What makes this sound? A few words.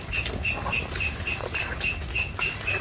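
bird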